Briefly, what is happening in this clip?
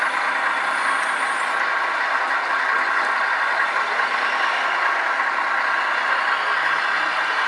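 Steady simulated diesel truck engine sound from a radio-controlled tow truck, running continuously as it tows a model tractor unit.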